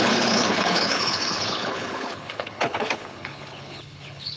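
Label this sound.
truck engine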